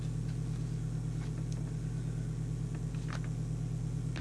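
Steady low electrical hum on the workbench, with a few faint clicks.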